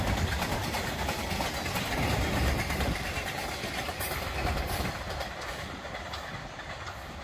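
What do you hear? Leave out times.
GE B40-8W diesel locomotive passing.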